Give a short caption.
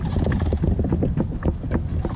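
Wind rumbling on the microphone.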